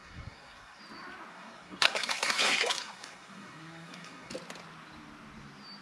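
A burst of water splashing or sloshing for about a second, a little after one and a half seconds in.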